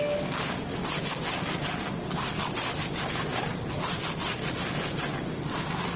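Lathered fingers scrubbing shampoo through hair on a scalp, making a run of quick wet, foamy rubbing strokes, several a second.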